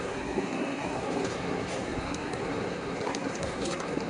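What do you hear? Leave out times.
Mountain stream running with a steady rush of water and a few short clicks and splashes.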